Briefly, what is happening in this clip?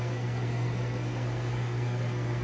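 Steady low hum of reef aquarium equipment, such as the circulation pump, with a faint wash of moving water.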